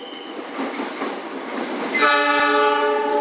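GE CC 206 diesel-electric locomotive approaching at speed, its running noise growing louder. About two seconds in it sounds its multi-tone air horn in one steady blast of about a second and a half.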